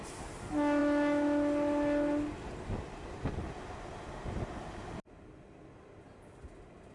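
A train horn sounds one steady, single-pitched blast of about two seconds over the rumble and clatter of a moving passenger train, heard from an open carriage doorway. A few seconds later the sound cuts off suddenly to a quieter, steady running noise of the train.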